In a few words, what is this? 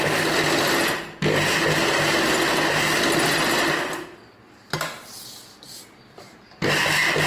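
sewing machine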